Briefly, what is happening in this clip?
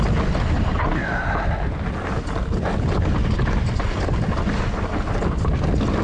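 Wind buffeting the camera microphone during a mountain bike ride, over the bike's rattle and tyre noise on a rocky trail.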